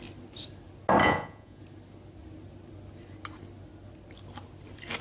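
One sharp clatter of a metal utensil knocking against dishware about half a second in, then a single light click a couple of seconds later.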